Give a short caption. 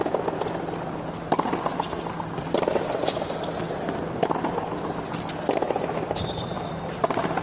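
Tennis rally: a serve.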